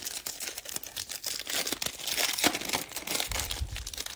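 Foil wrapper of a 2020 Bowman baseball card pack being torn open and crinkled by hand, a continuous crackle of many small snaps.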